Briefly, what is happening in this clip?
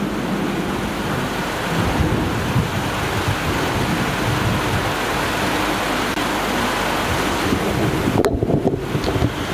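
Loud steady rushing noise of air buffeting the microphone, with a rumbling low end.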